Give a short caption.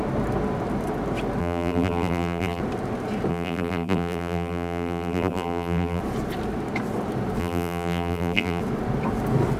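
Car running, heard from inside the cabin: a steady engine and road hum, with scattered small clicks and creaks.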